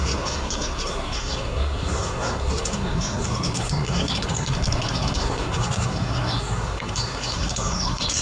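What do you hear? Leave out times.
European goldfinches twittering and chirping, with a few short, louder fluttering bursts as birds fly in and out, over a low wind rumble.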